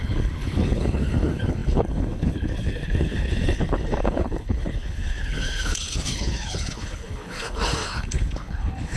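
Zip-line trolley pulleys whining on the cable, the pitch climbing a little as the rider picks up speed and then sliding steadily down as she slows toward the landing. Heavy wind rumble on the microphone from the speed of the ride.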